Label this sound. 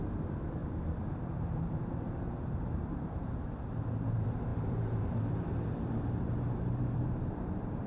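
traffic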